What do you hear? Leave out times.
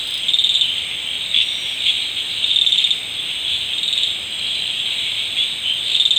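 Dense night chorus of crickets and other insects, with frogs among them: a high, unbroken trilling that pulses unevenly.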